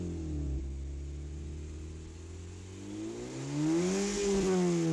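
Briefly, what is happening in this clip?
2012 Honda Civic Si's 2.4-litre four-cylinder engine through its stock exhaust, heard at the tailpipe.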